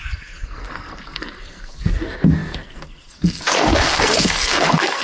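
A hooked smallmouth bass thrashing and splashing at the water's surface, starting about three and a half seconds in and lasting about two seconds.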